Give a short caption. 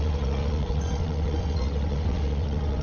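Fishing boat's engine running steadily under way, a loud low drone with a steady hum.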